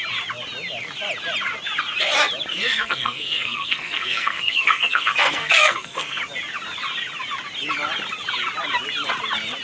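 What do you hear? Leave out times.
A large flock of local free-range chickens clucking continuously, many birds calling over one another. A few sharp knocks cut through.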